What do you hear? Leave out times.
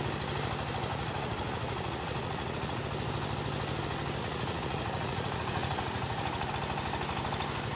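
Single-cylinder diesel engine running steadily, driving a rice thresher as bundles of paddy are fed into its drum.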